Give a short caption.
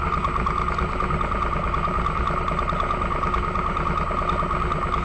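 2000 Suzuki SV650's 645 cc V-twin engine idling steadily.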